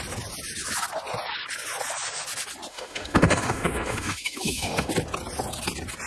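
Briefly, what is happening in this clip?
Cloth rag rubbing and scraping over the bare sheet-metal body of a 1969 VW Beetle, wiping off dust and dirt before paint.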